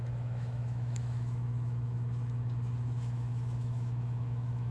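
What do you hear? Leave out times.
A steady low hum runs throughout.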